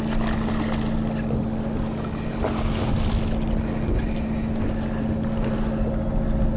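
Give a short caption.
Fishing boat's engine running steadily, a low hum with a steady tone.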